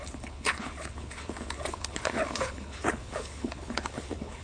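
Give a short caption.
Two-week-old golden retriever puppies nursing: a scatter of wet sucking and smacking clicks.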